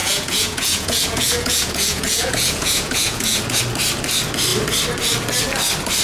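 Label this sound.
spray bottle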